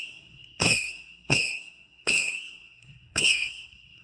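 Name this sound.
firework battery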